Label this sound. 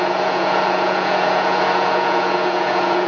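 industrial mixer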